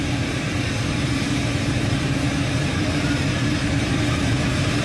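Steady drone of a moving vehicle heard from inside its cabin: a low rumble with a steady hum running through it.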